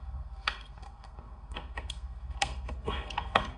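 Irregular small clicks and taps, a dozen or so, from fingers working at the tear-off tab in the side opening of an epoxy primer container.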